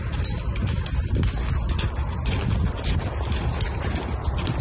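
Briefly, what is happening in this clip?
A sorrel APHA Paint mare loping loose on soft dirt footing. Her hoofbeats thud over and over, unevenly spaced, as she circles.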